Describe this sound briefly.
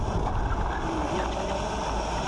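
Electric drift kart driving and sliding on asphalt, heard from a camera mounted on the kart: a steady rush of wind on the microphone and tyre noise, with a faint wavering electric motor whine.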